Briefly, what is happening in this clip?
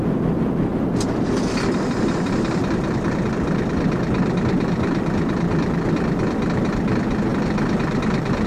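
A steady, loud low rumbling noise with no clear rhythm or pitch.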